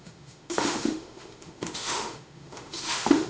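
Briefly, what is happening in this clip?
Handfuls of damp, clumpy baking soda being crushed and poured back into a metal bowl.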